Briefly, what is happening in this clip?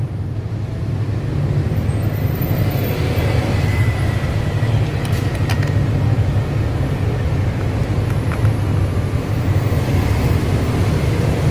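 Steady low rumble of outdoor background noise.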